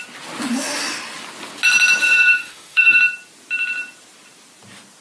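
Smartphone alarm ringing in repeated bursts of a two-pitch beep that stop a little after four seconds in, when the phone is touched; a soft rustle of bedding comes between the first bursts.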